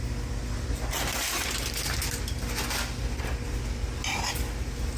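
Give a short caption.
Green beans and onion sizzling in a cast-iron skillet, stirred with a metal spatula that scrapes the pan several times.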